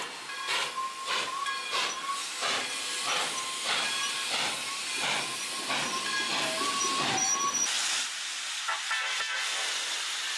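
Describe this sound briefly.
Pere Marquette 1225, a 2-8-4 Berkshire steam locomotive, working away from a standstill.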